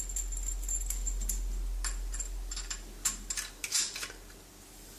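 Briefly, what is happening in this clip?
Metallic clicks and rattles of coaxial cable connectors being handled and fitted.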